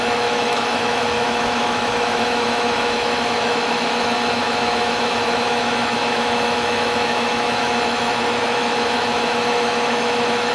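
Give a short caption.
A 10 kW resonant-lock induction heater running steadily under load as it heats an iron billet in its coil: an even hiss with several constant tones held throughout.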